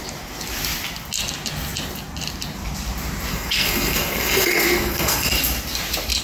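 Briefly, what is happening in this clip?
Footsteps crunching and scuffing over broken concrete and debris on a bunker floor: a few irregular steps.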